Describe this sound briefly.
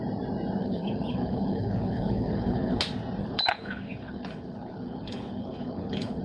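About six sharp, irregularly spaced hammer blows, metal on metal, on a hand-held tool set into the eye of a glowing steel hammer blank on the anvil. One blow rings briefly. A steady rushing noise runs underneath.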